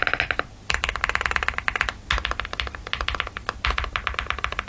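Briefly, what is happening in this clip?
Fast typing on a QK75 mechanical keyboard with a POM plate, full foam dampening, Aqua King v3 linear switches and PBT keycaps: a dense, continuous run of keystroke clacks.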